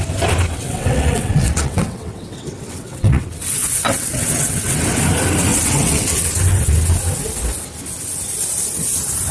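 Cleaning a refrigerator by hand: a few sharp knocks, the loudest about three seconds in, then a cloth rubbing and wiping over the surfaces with a scratchy hiss for several seconds.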